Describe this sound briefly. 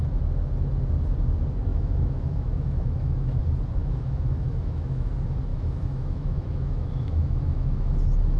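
Car driving on city roads: a steady low rumble of engine and road noise that swells and eases.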